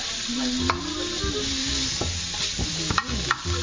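Butter sizzling and frying in a hot frying pan, a steady hiss. A utensil stirring it gives a few sharp clicks and scrapes against the pan.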